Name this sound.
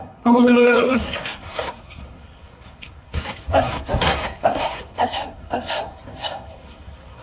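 goat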